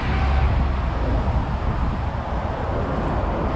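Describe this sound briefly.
Steady city road traffic: a continuous rush of car engines and tyres on a busy avenue, with a deep rumble underneath.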